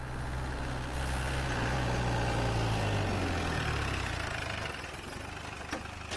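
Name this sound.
jeep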